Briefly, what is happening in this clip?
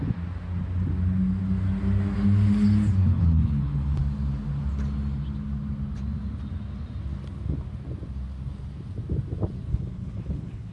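A motor vehicle's engine running up, rising in pitch and growing louder.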